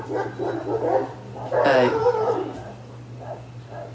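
Dogs barking in a run of calls that dies down about two and a half seconds in, over a steady low hum; the dogs are worked up over the household cats.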